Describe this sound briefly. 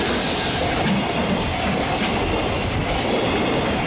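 A freight train's loaded container wagons roll past close by with a loud, steady rumble and clatter of wheels over the rails.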